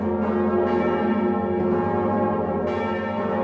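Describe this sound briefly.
Notre-Dame de Paris cathedral's swinging bronze bells ringing together in a full peal (plenum), heard close up in the belfry: overlapping clangs keep striking at uneven intervals over a deep, continuous hum from the great bourdon.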